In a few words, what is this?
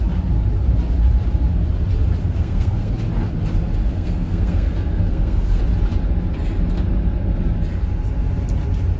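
vehicle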